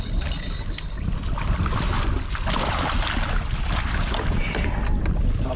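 A hooked fish splashing at the surface as it is scooped into a landing net, most of the splashing coming in the middle of the stretch, over a steady low rumble of wind on the microphone and water against the hull.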